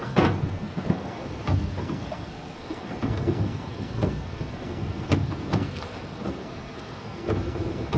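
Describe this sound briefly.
Rental rowboat on the river.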